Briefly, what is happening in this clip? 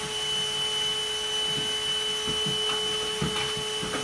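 Bee vacuum running steadily, drawing honey bees off exposed comb through its hose.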